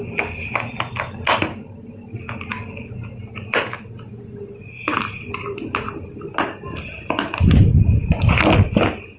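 Sharp clicks of hand cutters snipping the plastic ties that hold pliers to a cardboard blister card, several separate snips with the loudest about one and a half and three and a half seconds in. About seven and a half seconds in there is a longer stretch of rustling and scraping as the card is handled.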